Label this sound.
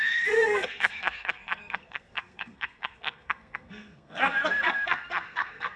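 laughter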